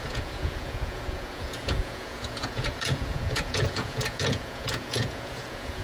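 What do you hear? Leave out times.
Floor jack lifting a car's rear suspension against the coil spring to line up a new strut's lower mount: a string of sharp metal clicks and clunks at uneven spacing.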